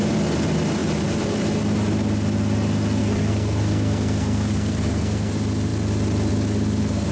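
Motorboat engine running steadily at speed, a constant low drone over a rushing hiss of water churned up in the wake.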